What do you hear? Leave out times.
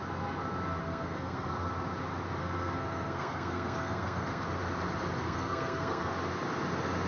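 A Philippine National Railways diesel-hauled passenger train at a level crossing.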